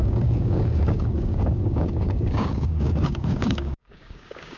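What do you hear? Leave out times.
A vehicle driving, with road hum and wind on a hood-mounted camera.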